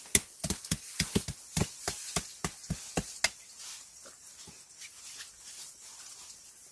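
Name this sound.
hand tapping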